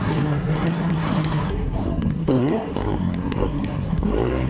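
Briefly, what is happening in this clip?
Motocross dirt bike engine revving while riding a dirt track, its pitch rising and falling again and again as the throttle opens and closes, heard close up from on board the bike.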